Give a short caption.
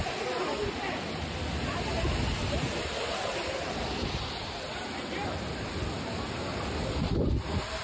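Steady rush of Kempty Falls pouring into its bathing pool, with a crowd's chatter over it.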